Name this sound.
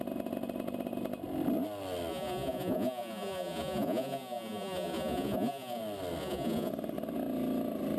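motorcycle engine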